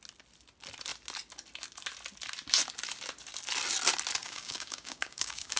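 Foil wrapper of a Pokémon TCG booster pack crinkling as it is handled, then torn open with a denser, louder crackling tear about two and a half to three and a half seconds in.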